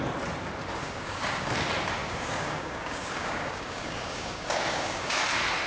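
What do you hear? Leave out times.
Ice hockey game sound.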